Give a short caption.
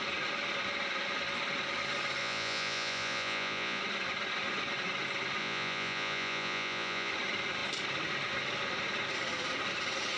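Wood lathe running steadily while a hand chisel cuts into a spinning wooden furniture leg: a continuous scraping of the cut over the steady tone of the machine.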